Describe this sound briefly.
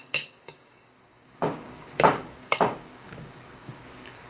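Spoon and fork clinking and scraping against a plate while eating, in irregular sharp clicks.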